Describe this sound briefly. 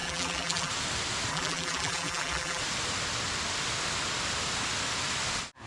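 Kuang Si Falls' waterfall and cascades rushing steadily.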